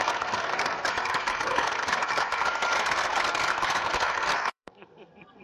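Crowd applauding and cheering, many hands clapping with shouts and whoops over them. The sound cuts off suddenly near the end, leaving faint voices in a much quieter room.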